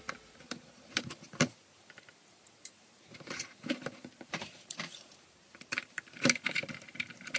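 Irregular small metallic clicks and taps of a precision screwdriver and fingers working on tiny screws and the metal connector cover inside an iPhone 5, with a quieter stretch about two seconds in.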